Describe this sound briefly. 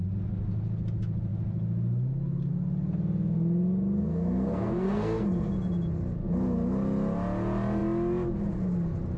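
Car engine heard from inside the cabin while driving, the engine note climbing in pitch under acceleration.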